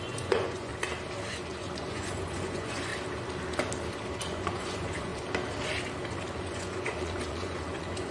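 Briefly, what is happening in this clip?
A spatula stirring a simmering curry in a nonstick kadai, with scrapes and knocks of the spatula against the pan over a steady bubbling hiss.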